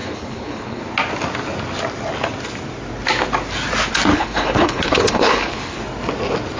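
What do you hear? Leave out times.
Scattered clicks and knocks of a Toshiba Satellite P750 laptop's plastic casing and loosened screen being handled and turned over, with light scuffing.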